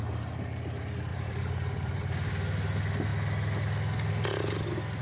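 Four-wheeler (ATV) engine running at a steady, even pitch.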